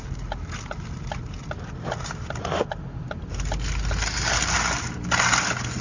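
A car's indicator relay ticking evenly about two and a half times a second over the low hum of the idling engine. Near the end come close chewing and crunching sounds from a mouthful of sub sandwich.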